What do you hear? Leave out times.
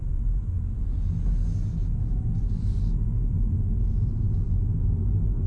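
Steady low rumble of a Mini Countryman plug-in hybrid driving at low speed, heard inside the cabin, with a few faint clicks along the way.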